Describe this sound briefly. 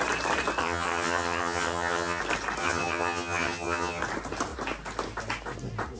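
Audience applauding.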